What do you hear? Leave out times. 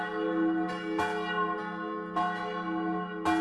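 Several swinging church bells ringing together, heard close up inside the belfry.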